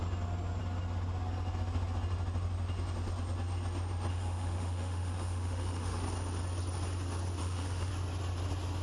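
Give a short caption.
MBTA MP36PH-3C diesel-electric locomotive hauling a commuter train of bilevel coaches past, with a steady deep engine-and-rail rumble.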